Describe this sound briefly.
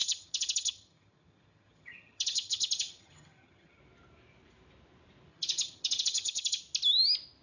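Ciblek gunung (a prinia) calling: high, fast rattling notes, each ending in a quick rising upslur, given in clusters of two to four with short pauses between.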